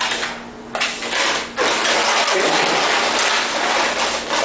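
Latex modelling balloons squeaking and rubbing against each other and against the hands as they are twisted and bent into shape. A near-continuous run of rubbery squeaks and scrapes follows a short lull about a second in.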